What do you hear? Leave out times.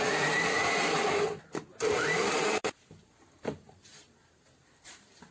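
Electric mixer-grinder motor running at full speed, grinding ginger-garlic paste in its steel jar.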